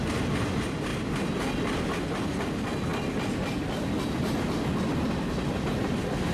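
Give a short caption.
Freight train cars (boxcars, a tank car and a covered hopper) rolling past: a steady rumble of steel wheels on rail with a running clickety-clack of wheels over rail joints.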